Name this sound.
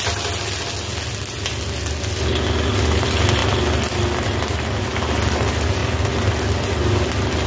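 frying food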